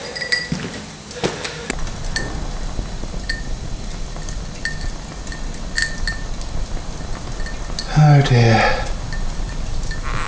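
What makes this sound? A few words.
metal clanking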